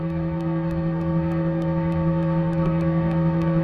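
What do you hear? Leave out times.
Steady electrical hum, a buzzy tone rich in overtones, slowly growing louder, with faint scattered ticks of static over it.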